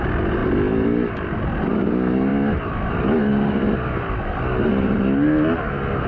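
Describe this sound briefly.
Yamaha YZ250 two-stroke dirt bike engine under riding load, its revs climbing and dropping again and again.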